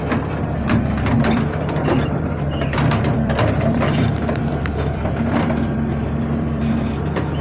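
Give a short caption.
Doosan 140W-V wheeled excavator's diesel engine running steadily.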